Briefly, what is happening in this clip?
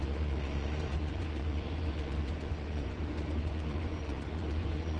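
Model freight train of coal hopper cars rolling along the layout track: a steady running rumble with a constant low hum throughout.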